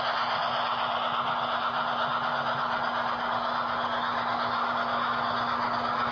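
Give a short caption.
HO-scale model passenger train rolling past on model track: a steady rolling rattle of small metal wheels on rail, with a steady low hum underneath.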